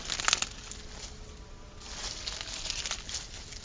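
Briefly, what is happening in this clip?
Dry twigs and leaf litter crackling and rustling as gloved hands gather and break small sticks for kindling, with sharp snaps of breaking sticks.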